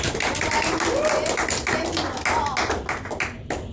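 Small audience clapping by hand, brisk and uneven, with a few voices mixed in; the clapping dies away near the end.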